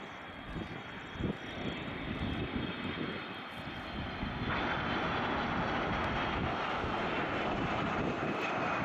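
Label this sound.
jet aircraft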